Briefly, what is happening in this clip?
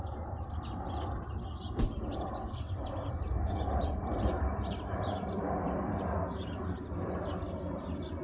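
Small birds chirping over the steady low rumble of an Airbus A320neo's jet engines as it flies in on approach to land.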